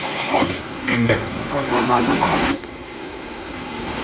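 Electric hydraulic-hose skiving machine running with a steady hiss as it strips the rubber cover from a hose end, cutting off about three seconds in, with men's voices over it.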